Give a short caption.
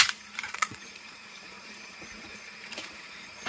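Machete chopping a wooden stick.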